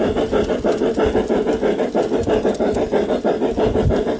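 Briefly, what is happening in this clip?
Bachmann K-27 model steam locomotive's onboard sound system playing steam exhaust chuffs as it runs, a rapid, even beat.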